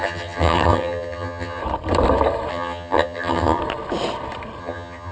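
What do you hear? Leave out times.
Mountain bike rolling fast down a loose gravel forest road.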